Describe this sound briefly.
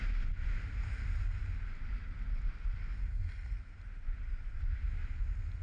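Wind buffeting the microphone of a camera worn by a skier heading downhill, a low rumble that swells and eases in gusts, over a steady hiss of skis sliding on packed snow.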